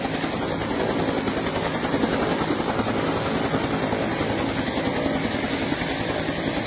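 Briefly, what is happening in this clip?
Helicopter running loud and steady as it takes off, its rotor and engine noise filling the air.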